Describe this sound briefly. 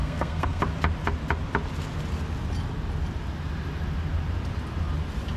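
Steady rumble of street traffic.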